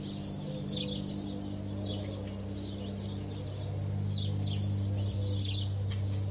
edge of Cabrieres, overlooking the Chemin Vieux - evening village ambiance
Overlooking the Chemin Vieux, a neighbour prunes her wisteria, birds call, light aircraft passes above, dog barks, distant childrens voices